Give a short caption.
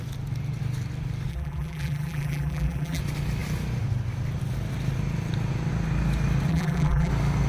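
A motor vehicle's engine running with a steady low hum, growing steadily louder as it approaches.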